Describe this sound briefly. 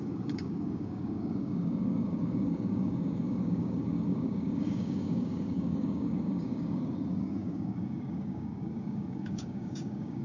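A steady, low, rumbling hum of running machinery, with a few light metal clinks scattered through it as the hot knife tang and tongs are handled.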